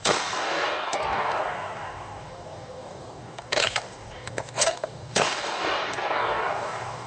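Pistol shots on an open range: a loud shot just after the start and another about five seconds later, each followed by a long fading echo, with a few smaller sharp cracks and clanks in between.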